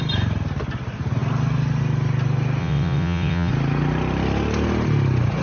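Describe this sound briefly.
Motorcycle engine of a tricycle (motorcycle with sidecar) running under way, heard from inside the sidecar.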